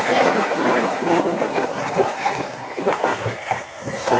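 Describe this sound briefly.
Elephants wallowing in a muddy waterhole.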